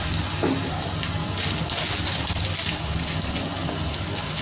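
Garlic and asafoetida frying in soybean and coconut oil in an iron kadai, the foaming oil sizzling with a fine crackle and quick pops that grow busier about two seconds in.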